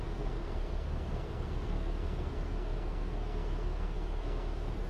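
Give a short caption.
Interior ride noise of a 2015 Gillig Advantage transit bus under way: steady engine and road rumble.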